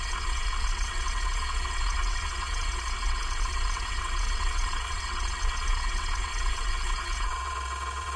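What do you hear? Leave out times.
Kalok KL3100 hard drive's stepper motor moving the heads during seek tests, over the steady hum of the spindle.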